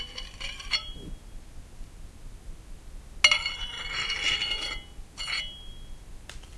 I recorded my Sai to get a variety of metal impacts, tones, rings, clangs and scrapes.